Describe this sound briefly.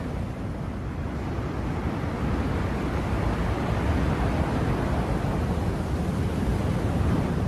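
Sea waves washing onto the shore in a continuous surf roar.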